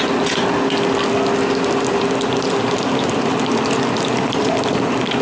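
Several kittens eating wet canned cat food together from a plate: soft, irregular wet smacking and chewing clicks.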